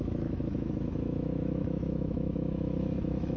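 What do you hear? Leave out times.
Piranha P190 pit bike's single-cylinder four-stroke engine running steadily at low revs.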